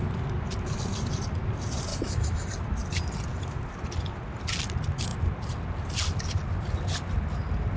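Black squirrels scrabbling and foraging through dry leaf litter: short, scattered crackling rustles and scratches, a few louder ones in the second half, over a steady low rumble.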